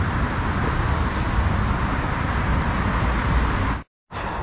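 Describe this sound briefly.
Road traffic running past close by.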